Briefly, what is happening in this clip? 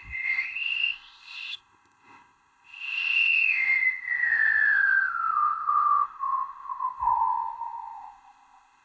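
A man whistling a slow glide.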